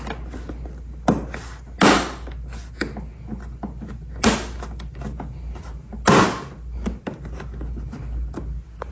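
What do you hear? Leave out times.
Five sharp knocks and clacks on hard plastic.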